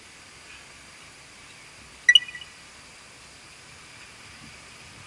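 A single sharp clink with a short metallic ringing about two seconds in: chopsticks knocking against a stainless steel rice pot.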